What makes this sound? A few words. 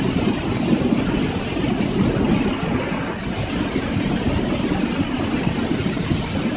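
wind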